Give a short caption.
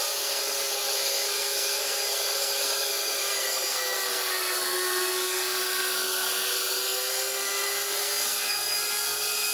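Electric air pump running with a steady whine as it inflates a chamber of an inflatable boat through a nozzle.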